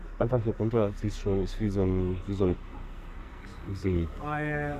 Berlin: Vermessungspunkt Friedelstraße / Maybachufer - Klangvermessung Kreuzkölln ::: 11.05.2013 ::: 02:57
11 May 2013, 02:57